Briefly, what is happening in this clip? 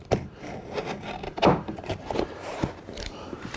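Trimming knife cutting flooring underlay along the skirting board, with scattered rustles, scrapes and light clicks as the sheet is handled and lifted.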